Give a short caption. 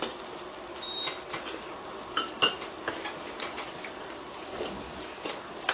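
Metal spoons scraping and clinking against a stainless steel pan and bowls of fried rice: scattered, irregular clinks.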